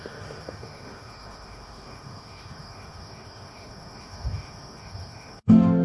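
Crickets trilling faintly and steadily in an evening field, a high pulsing chorus. About five and a half seconds in, an acoustic guitar tune starts suddenly and drowns it out.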